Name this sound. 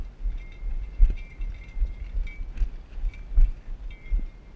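footsteps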